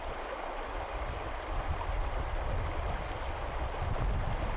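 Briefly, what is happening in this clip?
River water flowing over a stony bed, a steady rushing, with wind gusting on the microphone.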